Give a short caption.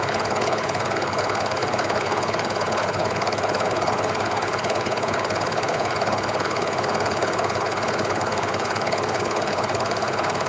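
Super 8 film projector running, a steady mechanical whirr with a rapid, even clatter that does not change.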